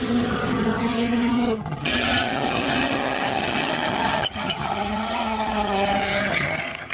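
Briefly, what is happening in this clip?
Rally cars going flat out on a gravel stage, heard in several short cut-together passes: engine notes rising and falling as they accelerate and change gear, with a hiss of tyres and thrown gravel.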